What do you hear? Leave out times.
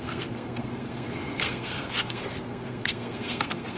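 1990 Donruss baseball cards being flipped and slid from one hand to the other, stiff cardboard cards giving short papery swishes and flicks at irregular intervals over a faint steady hum.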